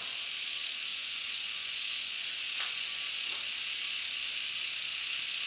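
Newly installed freewheel on a bicycle's rear wheel ratcheting as the hand-spun wheel coasts, its pawls clicking so fast that they blend into an even buzz. It starts suddenly just after the spin and holds steady.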